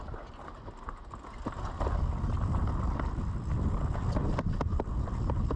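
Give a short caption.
Mountain bike descending a dry dirt trail: wind rumbling on the bike-mounted camera's microphone, tyres rolling over dirt and the bike rattling over bumps, with scattered sharp clicks.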